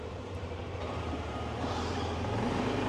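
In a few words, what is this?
motorbike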